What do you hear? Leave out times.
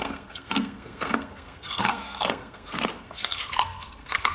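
Hard clear ice being chewed.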